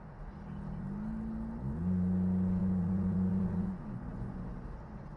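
Engine revving up and holding a loud, steady drone for about two seconds, then dropping away, over steady road and tyre noise at highway speed.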